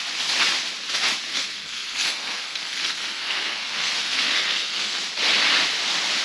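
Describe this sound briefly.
Dry fallen leaves rustling in uneven, repeated swishes as leaf litter is gathered up.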